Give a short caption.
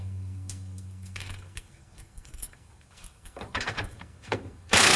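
Power wrench on a long extension loosening the 15 mm fuel-tank strap fasteners.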